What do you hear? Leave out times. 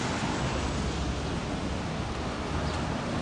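City road traffic: buses and cars moving along a street, an even rush of engine and tyre noise.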